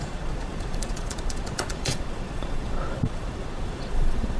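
Computer keyboard keys clicking as a command is typed, with a harder keystroke about one and a half seconds in, then a single dull knock a second later.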